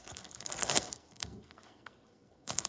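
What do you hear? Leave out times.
A foil 2018 Panini Donruss baseball card pack crinkling and tearing open.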